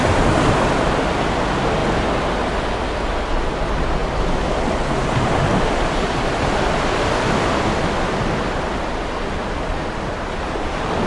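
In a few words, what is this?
ocean waves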